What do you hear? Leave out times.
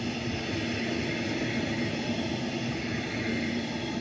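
Siemens class 183 (Taurus) electric locomotive hauling an alex train away, its traction converters giving several steady whining tones over the rumble of the coaches rolling on the rails.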